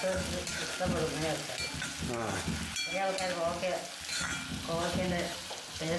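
A steel ladle stirring and scraping sliced ivy gourd frying in coconut oil in a black wok, with sizzling, repeated clinks of the ladle on the pan, and short squealing scrapes of metal on metal.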